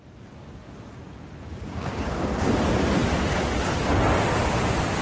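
Sea waves washing on a shore, fading up from silence and swelling louder about two and a half seconds in.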